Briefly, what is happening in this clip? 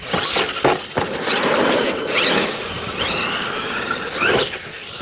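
RC monster truck's motor whining, rising and falling in pitch with the throttle.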